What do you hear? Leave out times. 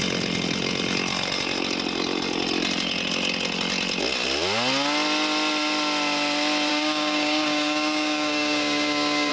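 Gas chainsaw idling with a rapid, even putter.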